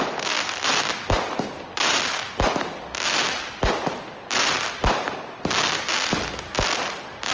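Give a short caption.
Aerial fireworks barrage.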